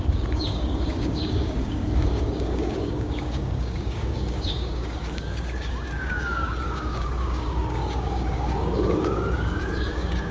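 City street ambience: a steady low rumble of traffic with scattered short high chirps, and an emergency-vehicle siren wailing from about halfway in, one slow fall and rise in pitch.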